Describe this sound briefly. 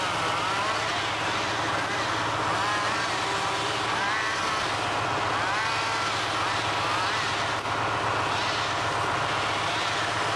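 County 1124 tractor's diesel engine running steadily while it powers the hydraulic log crane as the grapple swings, with a wavering whine that rises and falls several times.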